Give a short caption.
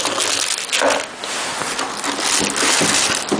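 Thin plastic zip bag crinkling and rustling in the hands, with the data cable inside shifting, and light taps against the cardboard box.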